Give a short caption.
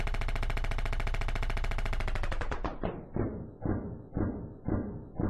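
Bowers & Wilkins DM603 S2 woofer driven with a 14 Hz tone.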